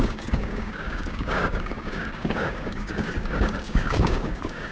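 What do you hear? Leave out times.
Mountain bike clattering down a rocky dirt singletrack: irregular knocks and rattles from the tyres, suspension and drivetrain as it rolls over rocks and ruts.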